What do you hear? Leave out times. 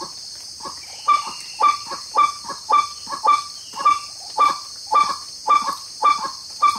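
White-breasted waterhen (ruak-ruak) calling.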